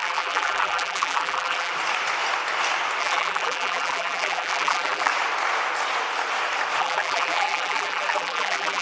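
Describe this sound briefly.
Sustained applause from a large audience in a big hall, a steady dense clapping that holds at an even level.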